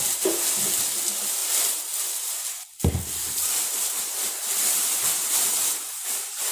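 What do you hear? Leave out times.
Plastic rustling and crinkling as items are handled.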